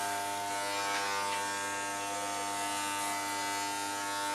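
Corded electric hair clippers buzzing steadily as they are run through the hair on a man's head.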